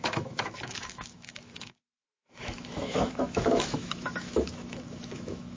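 A freshly caught black crappie being handled on a boat deck: scattered taps, knocks and small thumps as it is carried and laid on a measuring board. The sound cuts out completely for about half a second a little over one and a half seconds in.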